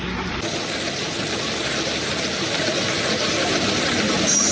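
Steady background noise of a busy street market, a mix of traffic and crowd, with a short high clink about four seconds in.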